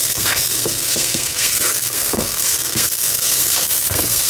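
Diced onion, celery and carrot sizzling in a stainless steel skillet while a wooden spatula stirs them and scrapes the browned bits off the pan bottom, with irregular scraping clicks over a steady sizzle.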